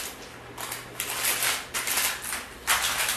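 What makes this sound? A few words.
pastry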